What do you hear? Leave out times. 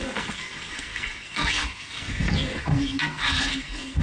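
A metal spatula scraping and knocking against a steel wok in irregular strokes as eggplant in sambal is stir-fried, over steady sizzling from the pan.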